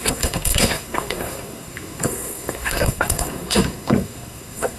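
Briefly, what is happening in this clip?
Steel tools clicking and clinking as an action wrench is fitted to a rifle action and its clamp bolts are tightened with a box-end wrench.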